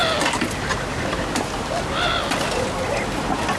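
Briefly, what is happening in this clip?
Three short animal calls, each rising and falling in pitch.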